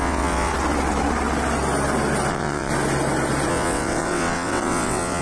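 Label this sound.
helicopter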